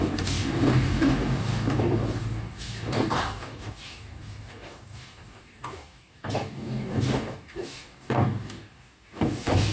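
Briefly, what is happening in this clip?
Plastic back cover of a CRT television being worked loose and slid off the cabinet, with scraping and rubbing of plastic on plastic. Several separate knocks follow later as the cover and cabinet are handled.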